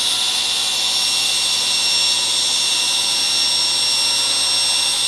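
Table saw running steadily as a board is fed through its blade along the fence: a loud, even whine with high steady tones.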